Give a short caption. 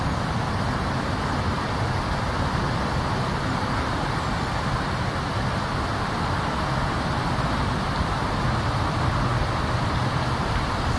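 Spring water flowing.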